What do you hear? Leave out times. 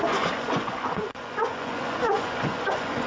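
Young golden retriever puppy feeding from a milk bottle: wet sucking and smacking clicks.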